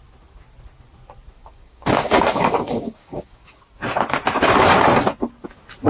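Paper bag rustling and crinkling as it is handled and folded shut: two loud bursts of crinkling, about one and a half seconds in and about three and a half seconds in, then a few sharp crackles.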